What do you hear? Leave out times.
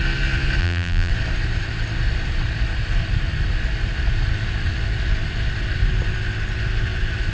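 Orcal Astor 125 motorcycle's 125 cc engine running as it is ridden, under heavy wind rumble on the camera's microphone.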